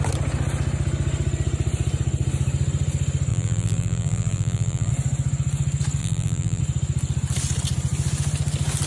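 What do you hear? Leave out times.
Small Robin 3.5 hp petrol engine running steadily at working speed, driving a power sprayer pump.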